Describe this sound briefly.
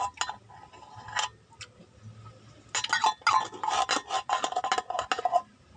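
A utensil scraping and clicking inside a nearly empty Ligo sardine tin to get out the last sauce and fish.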